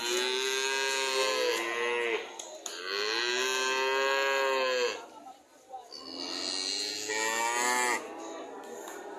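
A calf mooing three times, each call about two seconds long, with a fainter call near the end.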